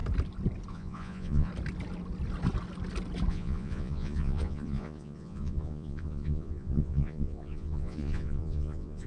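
Sounds of a small fishing boat sitting on the water: low wind rumble and water lapping with scattered light knocks. A steady low hum stops about two-thirds of the way through.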